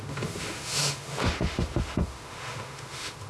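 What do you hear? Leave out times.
Knocking on a house's front door.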